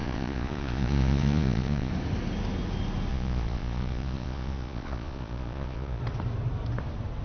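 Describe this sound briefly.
City street traffic.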